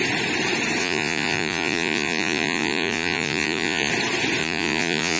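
Steady outdoor background noise, an even hiss with no distinct events, and a faint click near the end.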